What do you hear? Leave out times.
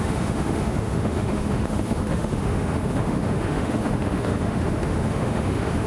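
DJI Phantom 2 quadcopter's four electric motors and propellers buzzing steadily, heard through the GoPro mounted on it, with wind noise on the microphone.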